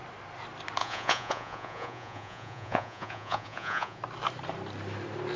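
A clear plastic bag of spare keyboard keycaps being handled: irregular sharp crinkles of the plastic and light clicks of the keycaps knocking together inside.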